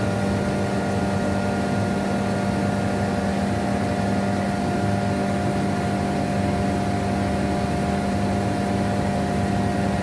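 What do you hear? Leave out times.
Industrial air compressor running steadily: a constant mechanical drone with a steady whine over it.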